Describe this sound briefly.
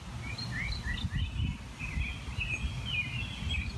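A songbird singing two runs of quick chirping phrases.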